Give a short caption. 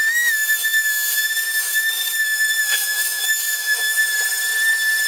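Electric orbital finishing sander running on birch plywood: a steady high-pitched whine.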